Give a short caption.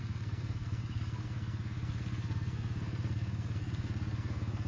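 Small engine of a 7½-inch gauge miniature locomotive running with a steady low hum as it hauls a train past.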